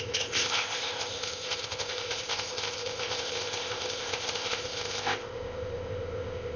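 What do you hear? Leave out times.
An angle grinder cutting steel angle in two long runs.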